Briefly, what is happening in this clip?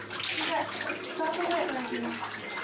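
Water splashing and being poured in a bathtub while a dog is washed, with short splashes from hand-scrubbing and water poured from a cup over its coat.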